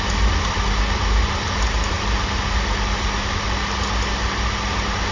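Steady background noise: a low rumble with hiss across the range and a faint steady hum.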